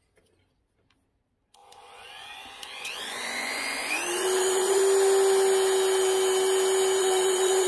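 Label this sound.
rotary tool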